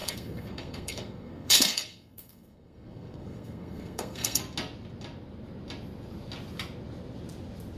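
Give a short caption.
Hands handling a glass-panelled PC case and its packing make scattered clicks, taps and knocks.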